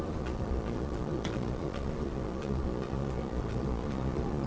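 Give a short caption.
A steady droning hum with faint scattered ticks.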